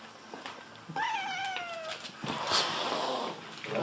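A domestic cat gives one drawn-out meow that falls in pitch, followed by about a second of harsh, noisy sound, as a dog closes in on it.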